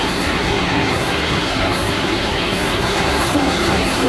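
The ship's original steam-driven water pump, a small steam engine without a flywheel coupled to a pump, running and clattering steadily. A short high-pitched sound repeats a little faster than once a second.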